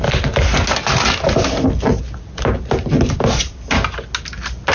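Paper envelopes and cardstock rustling and crinkling, with irregular small clicks and taps as the layers are handled and pressed flat.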